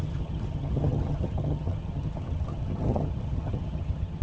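Steady low engine and road noise inside a moving bus, heard from a passenger seat, with wind noise on the microphone.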